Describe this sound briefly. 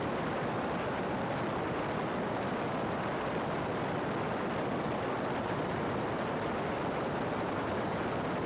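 Steady rush of wind and road noise from a motorcycle travelling at motorway speed, picked up by a camera mounted on the bike; no distinct engine note stands out, and the level stays even throughout.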